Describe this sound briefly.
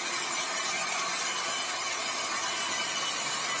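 Band sawmill's vertical blade cutting steadily through a meranti timber cant to make planks, its motor running on under a continuous, unbroken sawing noise.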